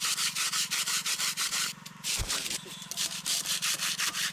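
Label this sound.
concrete tamping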